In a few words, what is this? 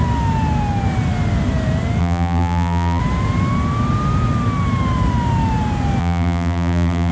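siren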